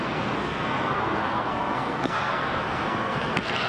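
Ice hockey play around the net: a steady wash of rink noise from skates on the ice, with a couple of sharp clacks about two seconds in and near the end.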